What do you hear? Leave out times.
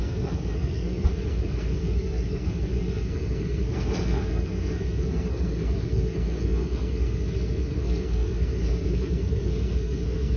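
Siemens Charger diesel-electric locomotive of a stopped Brightline train idling: a steady low rumble.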